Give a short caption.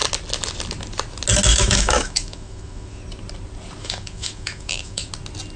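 Small clear plastic bag crinkling as it is handled and cut open with scissors, with many light crackles.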